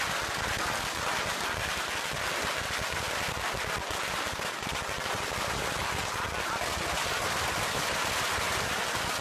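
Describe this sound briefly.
Strings of firecrackers exploding in a dense, rapid, unbroken crackle of bangs.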